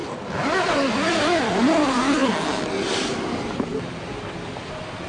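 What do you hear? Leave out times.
Tent fabric rustling against the microphone as it is handled.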